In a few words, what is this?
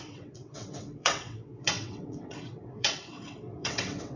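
spoon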